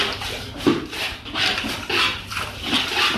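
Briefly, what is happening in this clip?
Floodwater being scooped off a concrete floor with a plastic scoop and tipped into a plastic bucket.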